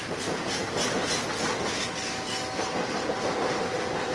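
BNSF double-stack container train rolling past, its wheels clattering over the rails in a steady rhythm of about three beats a second. A faint steady wheel squeal joins about two seconds in.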